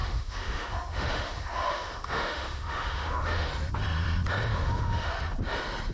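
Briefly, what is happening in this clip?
A person breathing hard and fast from exertion, in a quick even rhythm of loud breaths.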